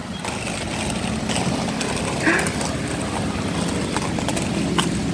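Roller skate wheels rolling over pavement: a steady low rumble with a few faint clicks.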